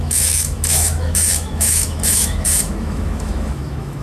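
Six short, even bursts of hiss, about two a second, stopping a little before the end.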